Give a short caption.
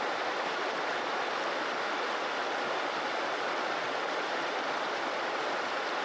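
Small river after recent rains, its water rushing and splashing over rocks in shallow riffles: a steady, even flow of water.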